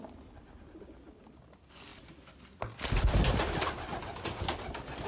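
Domestic pigeons cooing inside a loft. About halfway through there is a sharp click, then louder rustling and knocking.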